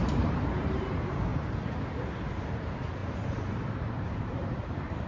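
Road traffic noise, a steady low rumble. A louder passing vehicle fades away over the first couple of seconds.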